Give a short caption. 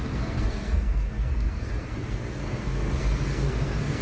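Steady low rumble of a car driving at road speed, heard from inside the cabin: engine and tyre noise, with a few brief louder swishes as other traffic goes by.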